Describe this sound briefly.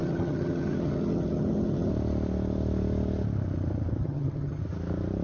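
Motorcycle engine running steadily under way on a gravel road.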